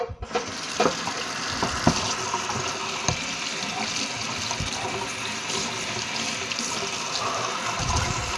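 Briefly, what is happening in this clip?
A string of knocks and thumps.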